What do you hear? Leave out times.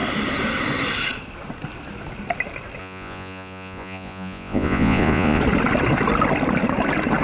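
Scuba diver breathing through a regulator underwater, in about three slow cycles.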